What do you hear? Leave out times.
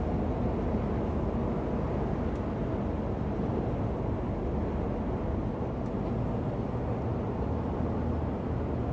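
Inside the cab of a Mercedes-Benz truck cruising on a motorway: a steady low engine drone with road and tyre noise.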